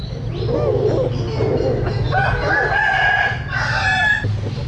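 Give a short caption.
Roosters crowing.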